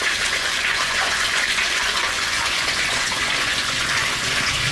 water well, Studenci, Maribor - concrete trough, second
Maribor, Slovenia